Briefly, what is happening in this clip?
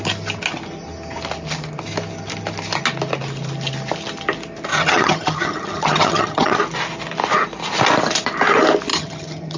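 Unboxing of a mini waffle maker: cardboard packaging and plastic wrapping rustle and crinkle, with sharp knocks and clicks as the box and appliance are handled on a countertop.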